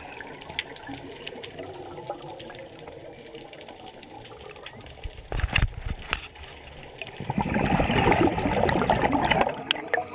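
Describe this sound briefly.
Scuba regulator breathing underwater.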